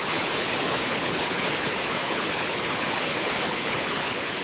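Surf breaking and washing up a sandy beach, heard as a steady, even rush of noise.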